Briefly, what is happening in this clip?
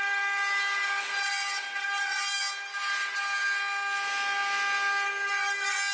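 Multi-head 4-axis CNC wood router running, its spindles giving a steady high-pitched whine while the bits carve the rotating wooden baluster blanks.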